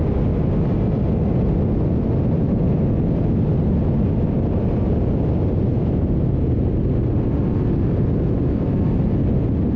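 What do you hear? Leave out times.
Open-cockpit racing car at speed, heard onboard: its engine running hard under a heavy wind rumble on the microphone.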